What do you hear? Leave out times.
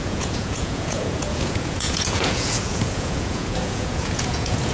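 Hair-cutting shears snipping into the ends of long, dry hair in point cutting: a scattering of quick, faint, irregular snips.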